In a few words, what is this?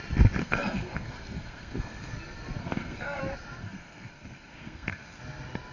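camera handling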